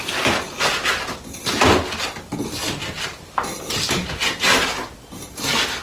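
Painted sand-wall coating being peeled and scraped off a wall: irregular scraping and crackling as flakes break away and crumbling bits fall, with one louder knock about two seconds in. The sand layer is deteriorated and comes off with little force, being stripped before plastering.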